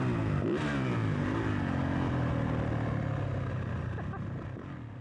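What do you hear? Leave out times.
Dirt bike engine revving on and off the throttle while riding a motocross track.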